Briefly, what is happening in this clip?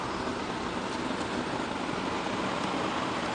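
Steady car running noise, engine hum and tyres on the road, heard from inside the cabin while driving at a constant pace.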